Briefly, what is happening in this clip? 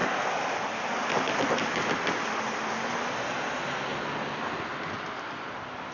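A car driving over a railroad grade crossing: tyre noise swells.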